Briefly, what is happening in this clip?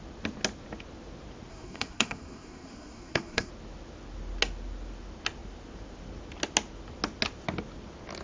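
Push-buttons on a Miele W5964 washing machine's control panel being pressed: a series of sharp, separate clicks, several in quick pairs as a button is pressed and released, over a very quiet background.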